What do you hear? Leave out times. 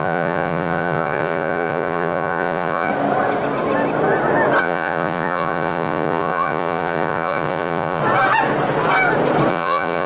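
A flock of geese honking over and over.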